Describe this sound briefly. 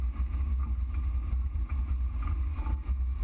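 Jeep Wrangler JK driving slowly along a wet, muddy off-road trail: a steady, heavy low rumble of engine and drivetrain, heard from a camera mounted on the Jeep.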